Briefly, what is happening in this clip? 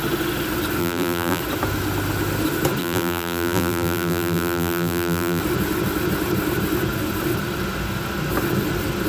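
Voron V2.4 CoreXY 3D printer running a fast print: its stepper motors hum in tones that keep switching pitch as the toolhead changes moves, over the steady whir of its cooling fans.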